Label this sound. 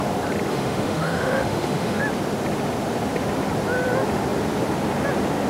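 goose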